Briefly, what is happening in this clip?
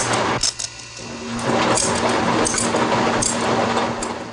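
A homemade machine built from a washing machine, its motor running with a hum and a fast rattling clatter from a rigged bar of scissor blades.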